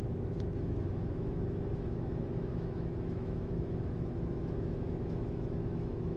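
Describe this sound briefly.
A car ferry's engines running with a steady low drone, heard from on deck.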